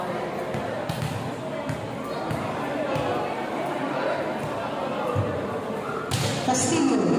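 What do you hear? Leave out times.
Volleyball being played in an echoing gymnasium: sharp ball hits and bounces, with players and spectators shouting.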